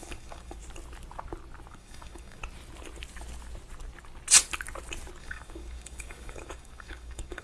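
Close-miked eating of spicy braised ox foot: wet chewing, lip smacks and sucking on soft, gelatinous meat and skin off the bone, with one loud suck about four and a half seconds in.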